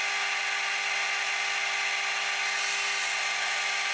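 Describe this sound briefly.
Metal lathe running steadily, with a whine from its motor and gearing over a steady mechanical noise.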